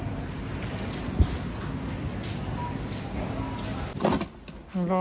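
Steady supermarket background noise with faint distant voices, and a single knock about a second in. Near the end it gives way to a brief scraping sound and a person's voice.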